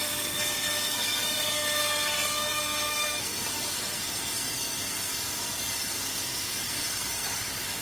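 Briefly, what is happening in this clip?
AXYZ 5018 multi-spindle CNC router running and cutting a board, its spindles and dust extraction making a loud, steady machine noise.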